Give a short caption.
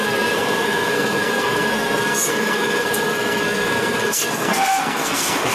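Steady hum and whine of forge-shop machinery.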